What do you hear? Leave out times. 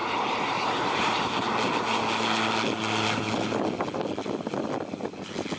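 Cessna 208B Grand Caravan's single turboprop engine and propeller running as the plane flies low past on landing approach.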